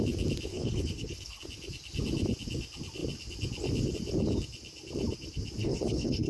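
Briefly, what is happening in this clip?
Insects chirring steadily outdoors in two high, finely pulsing pitches, under irregular low gusts of wind on the microphone.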